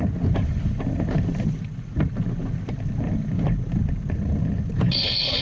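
Wind on the microphone and water against the hull of a small inflatable boat under way on open sea, a steady low rush with scattered knocks. Near the end comes a brief high-pitched whir lasting under a second.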